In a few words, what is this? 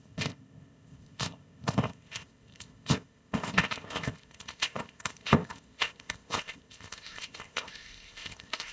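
slime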